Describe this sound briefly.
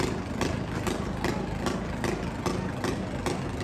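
Several lawn tractor engines running at once, an uneven, busy rattle of many short exhaust strokes.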